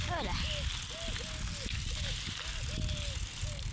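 Bicycle being ridden, with a short squeak that rises and falls in pitch, repeating about two to three times a second, over a steady rumble of wind on the microphone.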